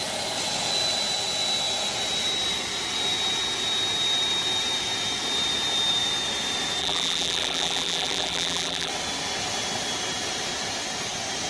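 Homemade turbocharger-based turbojet engine turning on its starter: a steady rushing roar with a high whine that slowly drops in pitch. It has not reached self-sustaining idle speed.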